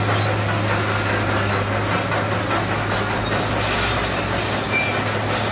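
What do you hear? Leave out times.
Crawler bulldozer's diesel engine running under load while its steel tracks squeal and clank as it pushes rock fill.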